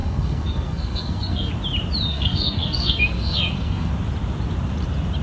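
A small songbird singing a quick run of short, downward-slurred chirps from about half a second in until about three and a half seconds in, over a steady low rumble.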